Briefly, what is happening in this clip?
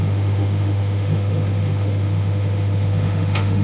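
1994 Bompani BO27027 front-loading washer dryer running mid-wash, its drum turning wet laundry, with a steady low mechanical hum.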